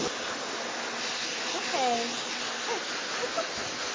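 Pet grooming blow dryer blowing a steady rush of air through its hose and nozzle onto a wet dog's coat.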